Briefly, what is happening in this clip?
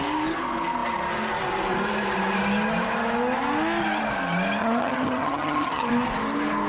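Drift car engines revving, their pitch rising and falling as the throttle is worked, with tyres squealing as the cars slide.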